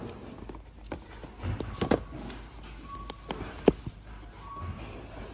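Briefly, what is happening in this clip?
Handling and opening a cardboard-boxed eyeshadow palette: rustling with a few sharp clicks and taps.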